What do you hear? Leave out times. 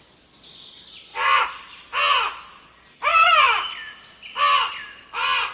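A series of animal calls.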